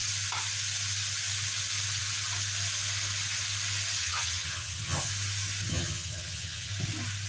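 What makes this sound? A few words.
frying food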